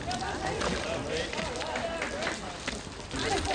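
A runner's footsteps on wet tarmac, light irregular taps a few times a second, under faint background voices.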